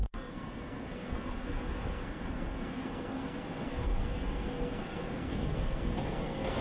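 Train running past: a steady rolling rumble with a faint hum.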